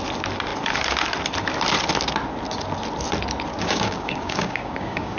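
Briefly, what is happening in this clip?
Crinkly foil snack bag (a TABI Thai snack mix) being handled and shaken, with a hand rummaging through the nuts and crackers inside.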